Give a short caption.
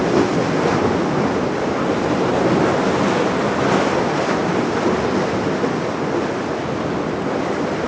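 Steady rush of sea water and wind buffeting the microphone, swelling and easing gently, with no distinct engine tone.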